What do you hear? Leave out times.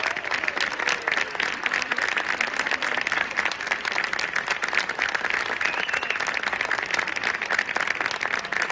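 Audience applauding steadily, a dense, unbroken clapping.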